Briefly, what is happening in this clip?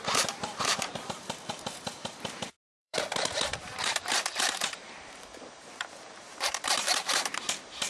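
Airsoft guns firing: many sharp, cracking shots, some single and some in quick bursts.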